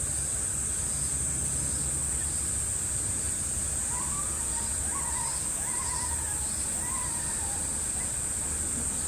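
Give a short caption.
Summer cicadas droning steadily in a high, shrill hiss.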